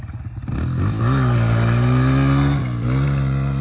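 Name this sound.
dirt bike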